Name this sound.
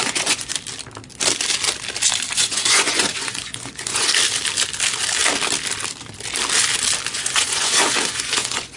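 card pack wrapper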